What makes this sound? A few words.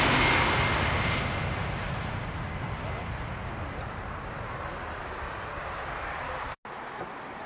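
jet engine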